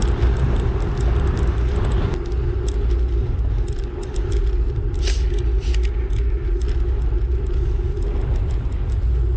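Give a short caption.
Wind rumbling and buffeting on the microphone of a camera on a moving bicycle, steady throughout.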